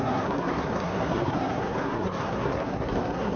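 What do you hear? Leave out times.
Wind rushing steadily over a microphone held out of a moving steam train, over the running noise of the train hauled by Great Northern Railway V class 4-4-0 compound No. 85 Merlin.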